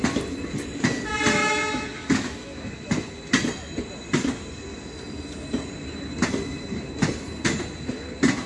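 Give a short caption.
Passenger coaches rolling past, their wheels knocking over the rail joints in a steady clickety-clack over a low rumble.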